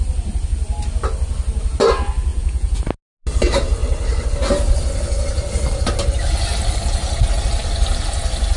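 Chicken curry sizzling quietly in a metal kadai over a wood fire, over a steady low hum. There is one loud metal clank about two seconds in and a brief break in the sound just after, then small clicks.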